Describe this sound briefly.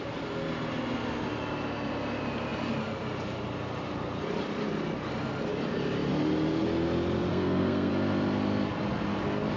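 Zontes G1's single-cylinder four-stroke engine under way, its pitch rising and falling several times as the throttle opens and closes.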